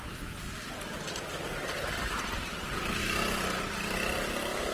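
Street traffic with a motor vehicle's engine running close by. Its steady hum grows a little louder about three seconds in, over a low rumble.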